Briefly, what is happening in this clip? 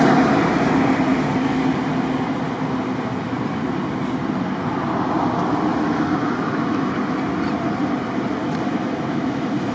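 Motor vehicle engines running steadily, swelling louder and fading several times as vehicles pass.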